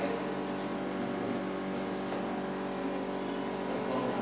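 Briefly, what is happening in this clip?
Analog multimeter's rotary range switch clicking as it is turned.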